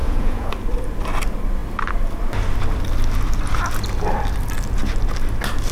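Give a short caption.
A knife cuts through the crisp, crusty skin and meat of a whole tandoor-roasted nutria. It makes irregular crunching and crackling.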